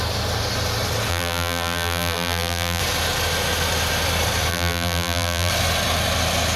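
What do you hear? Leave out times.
Large engine idling steadily: a low, even hum with a hiss over it.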